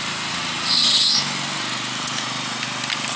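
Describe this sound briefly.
Garden ambience.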